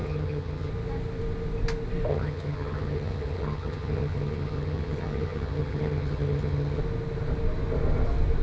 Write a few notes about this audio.
Brown Line (Taipei Metro)from Zhongxiao Fuxing Station to Songshan Airport Station, Sony PCM D50 + Soundman OKM II